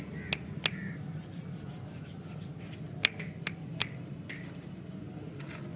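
Sharp finger snaps: three in the first second, then four more between about three and four and a half seconds in, over a low steady background hum.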